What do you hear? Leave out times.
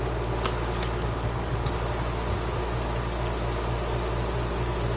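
Model coal train's hopper cars rolling steadily along the track, a constant whirring hum of wheels on rails.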